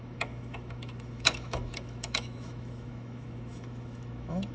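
A few sharp metal clicks and clinks as the ATV's front shock spring and its mounting hardware are handled and lined up on the A-arm mount, the loudest about one and a half seconds in, over a steady low hum.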